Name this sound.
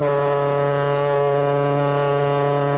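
ship horn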